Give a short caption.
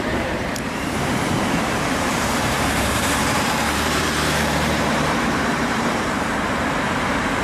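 City street traffic noise with Tatra T3 trams running on their tracks.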